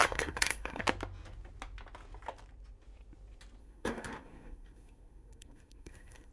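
Crinkling and crackling of a plastic salt bag being handled for a pinch of salt: dense crackles for about two seconds, then scattered lighter clicks.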